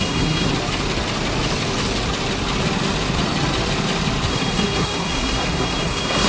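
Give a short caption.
Motorcycle traffic through a flooded road: engines running under a steady wash of noise.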